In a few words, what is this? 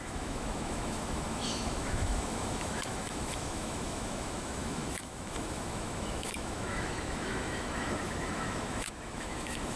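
outdoor ambience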